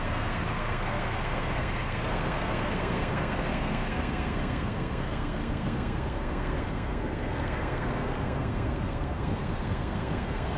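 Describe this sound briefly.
Road traffic heard from a moving vehicle: a steady low engine and road rumble, with motorbikes and cars close by.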